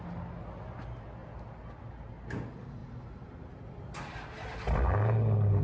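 Dodge Challenger Hellcat's supercharged 6.2 L V8 being started: the starter cranks briefly about three and a half seconds in, then the engine fires with a loud flare and settles into a steady idle. It breathes through a 3-inch resonator (mid-muffler) delete with the factory X-pipe and factory mufflers.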